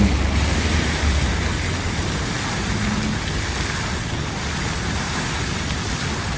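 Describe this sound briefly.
Water gushing from a burst underground pipe through the road surface: a steady rushing spray. Passing vehicles rumble by several times underneath it.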